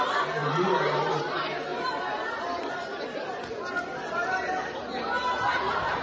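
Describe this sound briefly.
A crowd of students chattering, many voices talking over one another with the echo of a large hall.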